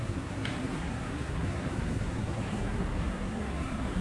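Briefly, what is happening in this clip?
Steady low rumble of wind buffeting the action camera's microphone, with a few faint clicks scattered through it.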